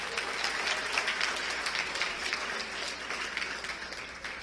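Audience applauding for a winner just announced, a steady patter of many hands clapping that gradually dies away near the end.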